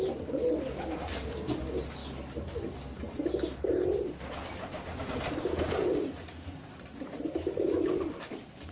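Domestic fancy pigeons cooing: a series of soft, low coos, the clearest spread from about three and a half to eight and a half seconds in.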